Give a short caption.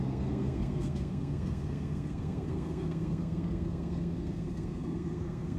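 Heavy diesel earthmoving machinery running steadily.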